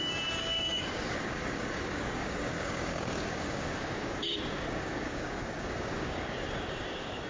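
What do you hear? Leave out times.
Motorcycle riding through traffic: steady engine, road and wind noise on the helmet microphone, with two vehicle horn honks.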